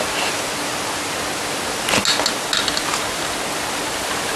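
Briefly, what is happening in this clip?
Small electric motor of a toy RC fire truck whirring.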